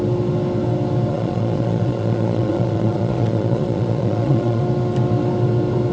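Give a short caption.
Small wood lathe running steadily with a resin pen blank spinning on it: a constant motor hum with several steady tones.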